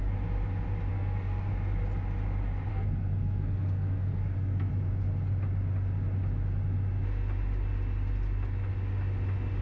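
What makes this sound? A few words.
tractor engine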